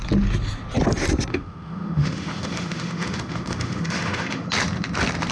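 Handling noises: a couple of sharp knocks at the start and about half a second in, then light crackling and clicks over a faint steady hum.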